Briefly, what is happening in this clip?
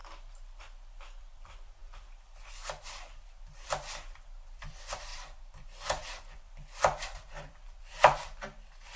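Kitchen knife slicing raw carrot on a plastic cutting board, each stroke cutting through and knocking on the board.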